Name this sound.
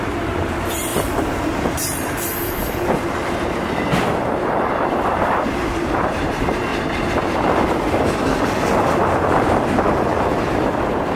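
freight train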